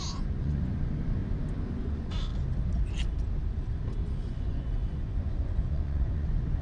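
Car road and engine noise heard from inside the cabin, a steady low rumble. A few brief higher-pitched sounds come over it near the start and again one and a half to three seconds in.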